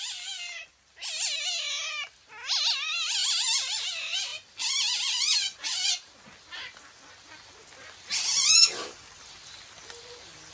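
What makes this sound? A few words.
palm civet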